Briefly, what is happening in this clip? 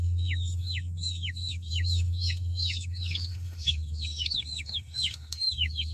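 Young chicks peeping continuously.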